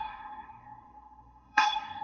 Sound effects > Objects / House appliances
METLImpt-Blue Snowball Microphone, CU Wellness Tumbler Nicholas Judy TDC
Metal impacts on a Wellness tumbler.
impact, Blue-Snowball